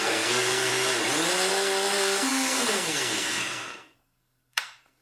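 High-speed countertop blender running, pureeing basil leaves with water into a fine green liquid. Its motor pitch wavers, then falls as it spins down after about three seconds. A single sharp click comes near the end.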